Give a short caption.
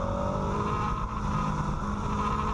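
A motorcycle engine heard from an onboard camera, running hard, its revs rising and falling through gear changes.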